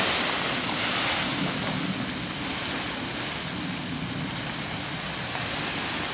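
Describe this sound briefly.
Plastic sheeting rustling and crinkling in swells that rise and fall, with a few sharp clicks.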